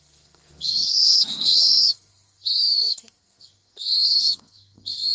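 Pigeon squabs peeping: a run of high, wavering squeaky calls, each about half a second long, about six in a row with short gaps between.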